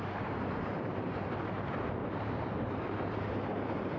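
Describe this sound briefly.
Wind buffeting the microphone over the steady rush of water and spray along the hull of a Laser 2 dinghy sailing at about 9 knots.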